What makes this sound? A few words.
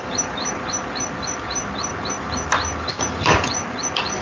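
chirping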